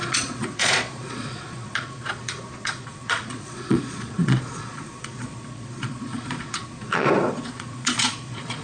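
Scattered small clicks and ticks of a screwdriver backing Torx screws out of a Ford EATC climate-control unit's plastic housing. A louder knock about six and a half seconds in as the screwdriver is set down on the wooden table.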